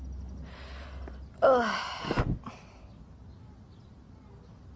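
A woman sighs aloud, a short breathy voiced sigh falling in pitch about one and a half seconds in, after a faint intake of breath.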